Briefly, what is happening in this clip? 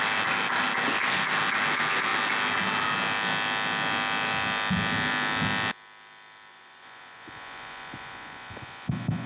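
Steady electrical hum and buzz from a public-address system.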